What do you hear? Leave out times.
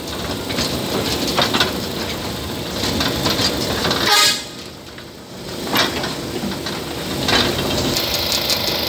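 Small train on a light forest railway running along the track.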